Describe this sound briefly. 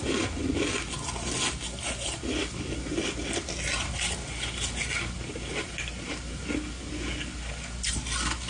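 Biting and chewing chunks of soft freezer frost close to the microphone.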